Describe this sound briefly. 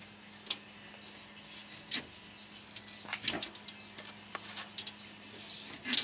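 Scattered clicks and light knocks from a hand handling a sliding screen door and its frame.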